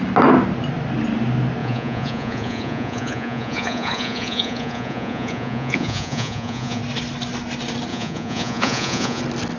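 A ceramic bowl set down on a wooden table with one sharp clunk, then liquid splashing and running as milk is poured from a tin can into the bowl, with a few small clinks. A steady low hum sits underneath.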